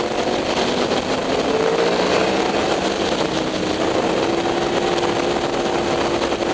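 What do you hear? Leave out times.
Honda CBR600F3's inline-four engine running under way, its pitch rising and falling with the throttle through a run of bends, over a steady rush of wind.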